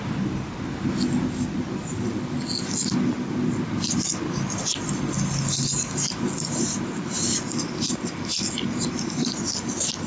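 A run of short, sharp clicks and scratches from small extraction tools and swabs handled near the microphone, irregular and sometimes several a second, over a steady low room murmur.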